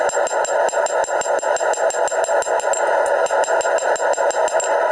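A hand hammer strikes a hot 1070 steel sword blade on an anvil in a rapid, even run of sharp blows, several a second, drawing out the edge bevels.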